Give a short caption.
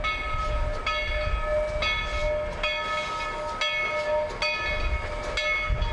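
Narrow-gauge steam locomotive running with a heavy low rumble and repeated exhaust beats.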